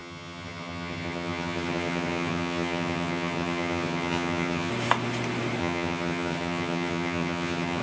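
Steady electrical hum with a whirring noise beneath it. A single small click comes about four and a half seconds in.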